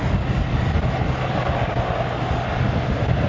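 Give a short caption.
Steady rush of wind and road noise from fast travel down an asphalt road.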